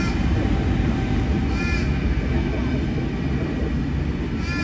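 Low rumble of a Sydney Trains C set double-deck electric train pulling away from the platform, slowly fading. A bird gives a short call three times, about every two and a half seconds.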